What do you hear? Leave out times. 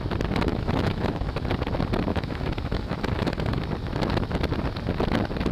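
Loud, steady wind rush and buffeting on the microphone of a motorcycle riding at about 90 km/h, with engine and road noise underneath.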